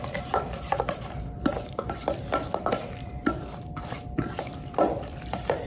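A metal spoon stirring lobster salad in a stainless steel mixing bowl, folding in mayonnaise, with irregular scrapes and clinks against the bowl. The loudest clink comes about five seconds in.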